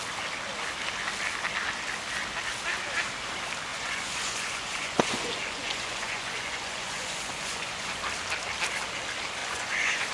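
Ducks quacking now and then over the steady rush of a river, with one sharp click about four and a half seconds in.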